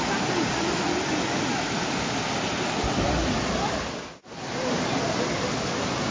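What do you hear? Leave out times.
Waterfall.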